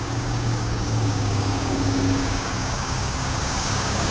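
Low engine hum of a passing motor vehicle over steady outdoor background noise, growing louder about a second in and again near the end.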